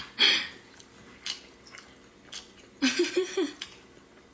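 A small child eating a long strip of wakame seaweed, with slurping and chewing mouth noises: a short slurp about half a second in, a few faint clicks, and a brief wavering 'mm' mixed with more slurping about three seconds in.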